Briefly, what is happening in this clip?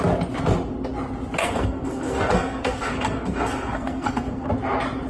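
Irregular plastic clicks and knocks of a Ninja Professional blender's stacked blade assembly being handled and fitted into its plastic pitcher.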